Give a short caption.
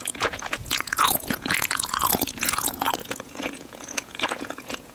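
A person chewing and biting food close to the microphones: a continuous run of irregular crunchy bites and wet mouth clicks and smacks.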